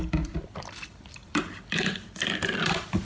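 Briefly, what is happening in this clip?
A person drinking water.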